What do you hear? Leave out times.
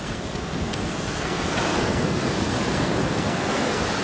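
Surf washing up over the sand at the water's edge.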